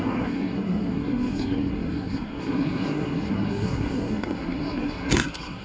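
A motor vehicle engine runs with a steady drone. A sharp knock comes about five seconds in.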